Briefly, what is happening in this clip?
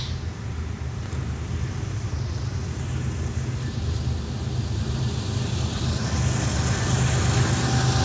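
BNSF diesel freight locomotive passing close by.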